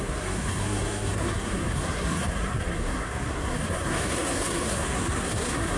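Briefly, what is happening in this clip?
Motorcycle engine running under way in traffic, its pitch rising and falling as the rider speeds up and eases off.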